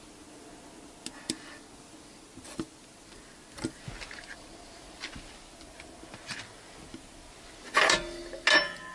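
Scattered light clicks and taps, then two sharp metallic clanks that ring briefly, a little over seven and a half seconds in and again about half a second later.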